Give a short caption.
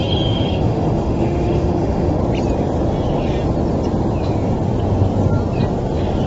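Songbirds singing in short repeated phrases, some of them quick trills, over a steady low background hiss.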